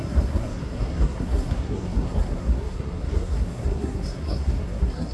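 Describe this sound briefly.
Red Line light-rail car running along its track, heard from inside the car: a steady low rumble.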